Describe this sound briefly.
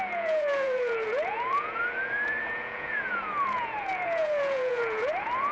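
Police car siren on a slow wail. Each cycle rises quickly in pitch, holds briefly at the top.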